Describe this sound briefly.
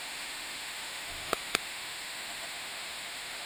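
Heavy rain falling steadily, an even hiss of downpour. A few sharp taps stand out.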